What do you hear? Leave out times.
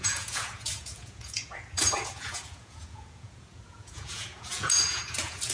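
A Basenji's collar tags jingling and clinking in short bursts, with its paws on concrete, as it spins and sits.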